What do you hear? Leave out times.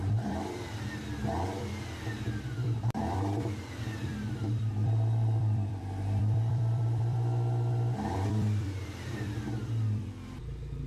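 2012 Mercedes-Benz C250 coupe's turbocharged four-cylinder engine, exhausting through a single Magnaflow 13148 muffler and quad tips.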